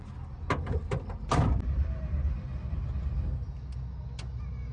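Volkswagen Kombi van's engine idling with a steady low rumble. A couple of knocks are followed by the driver's door slamming shut about one and a half seconds in, then a few light clicks.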